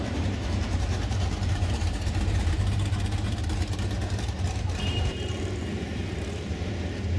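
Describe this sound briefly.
Muscle car engines idling and running as the cars creep past at walking pace in a large exhibition hall.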